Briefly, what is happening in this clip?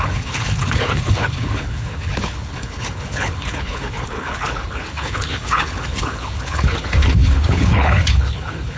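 Huskies panting.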